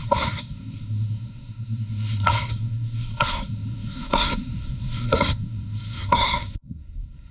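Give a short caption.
A large knife chopping through sausage onto a wooden cutting board.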